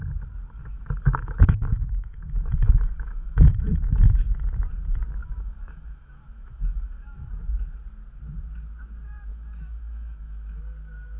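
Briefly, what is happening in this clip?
Stand-up paddleboard being paddled: the paddle blade dipping and pulling through the water.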